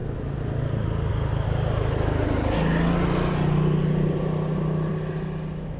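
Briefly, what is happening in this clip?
A motor vehicle passing close by on the road.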